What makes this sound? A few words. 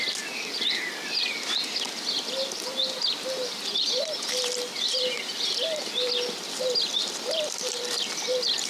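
birds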